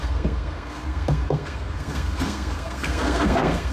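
Two quick light knocks a little over a second in, then a short rustling swell near the end, over a steady low hum.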